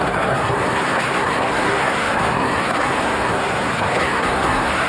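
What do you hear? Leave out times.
Steady, loud rush of airflow and jet noise picked up by a camera mounted under the wing of a radio-controlled jet in flight.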